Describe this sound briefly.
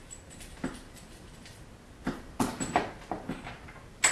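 Clicks, taps and rustling from hands moving coax cables and screwing a terminating load back onto one port of a Comet triplexer, with a scatter of sharp clicks.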